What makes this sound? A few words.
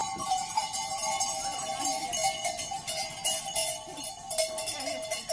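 goat bell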